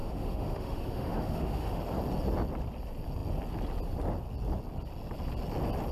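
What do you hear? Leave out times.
Wind rushing over the camera microphone during a fast mountain-bike descent, mixed with the knobby Maxxis tyres of a Canyon Spectral full-suspension bike rolling on dirt singletrack. A dense, steady rumble with no break.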